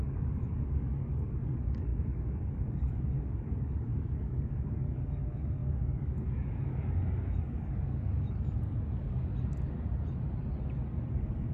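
Steady low outdoor rumble, the background noise of an open campus patio picked up by a phone microphone, with a few faint clicks.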